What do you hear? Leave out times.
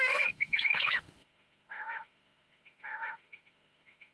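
Common quails calling in a lure-style recording.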